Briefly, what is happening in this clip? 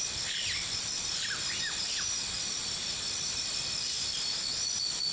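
Insects calling in a steady high chorus.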